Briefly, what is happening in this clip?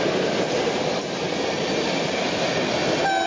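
Croatian Railways passenger train, an electric locomotive hauling coaches, approaching and passing close by. A steady hum swells into a loud rumble and clatter of wheels on the rails.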